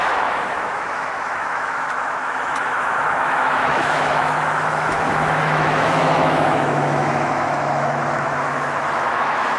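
Road traffic: cars passing one after another on a nearby street, a steady rush of tyre noise that swells and fades several times, with an engine's low hum as a vehicle goes by in the middle.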